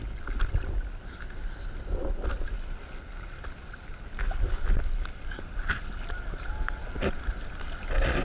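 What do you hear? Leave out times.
Seawater sloshing and splashing around a camera held at the surface while paddling a surfboard.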